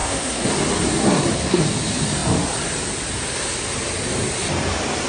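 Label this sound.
pressure washer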